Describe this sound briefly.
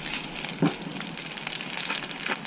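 Flathead fillets frying in oil in a pan, a steady sizzle full of fine crackles, with a few soft knocks now and then.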